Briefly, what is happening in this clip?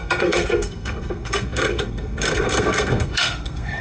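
Hand socket ratchet clicking in short runs, with scattered metal clinks, as bolts are worked loose.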